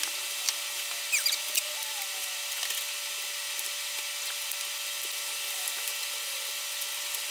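A few short rustles and light clicks from bike parts and packing wrap being handled, over a steady hiss with a faint steady hum.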